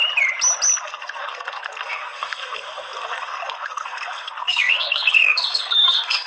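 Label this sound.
thrush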